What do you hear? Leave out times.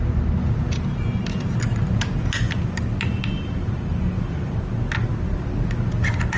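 A Haze portable vaporizer handled in the hands, giving scattered clicks and taps as a metal mouthpiece stem is fitted into its body, three of them sharper than the rest. A low steady hum lies underneath.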